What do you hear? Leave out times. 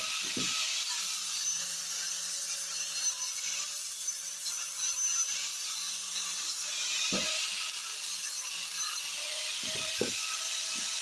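Angle grinder with an abrasive disc grinding old red paint and rust off a bench vise casting: a steady, high, hissing grind, broken by a few dull knocks as the work is moved.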